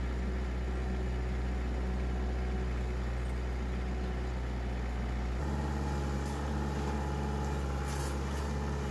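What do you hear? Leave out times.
Kioti compact tractor's diesel engine running while it drives with a front-loader bucket full of logs.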